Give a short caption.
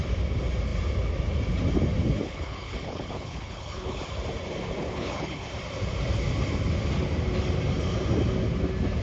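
Freight train cars rolling across an elevated railway bridge: a steady low rumble of wheels on rail.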